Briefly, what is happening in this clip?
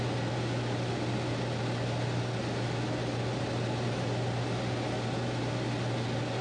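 Sansei 150 W laser cutting and engraving machine running as it cuts EVA foam: a steady machine whir with a low hum, without pauses.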